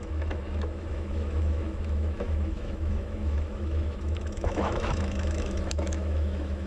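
Steady low rumble of wind on the microphone and bicycle tyres rolling over a rough concrete path while riding a mountain bike.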